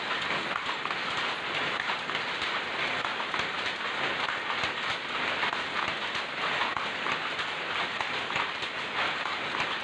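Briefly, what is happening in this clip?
A power loom converted from shuttle to rapier weaving, running at full speed: a loud, fast, steady clatter from the beating sley and rapier drive.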